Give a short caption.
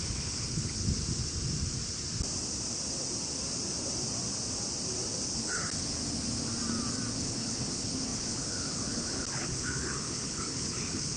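Chorus of cicadas, a steady high-pitched drone.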